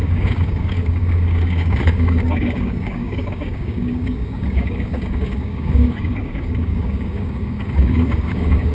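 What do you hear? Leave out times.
Double-decker tour bus's engine running as it drives through traffic, its note stepping up and down with the gears over a heavy low road rumble, with a couple of sharp knocks from the ride.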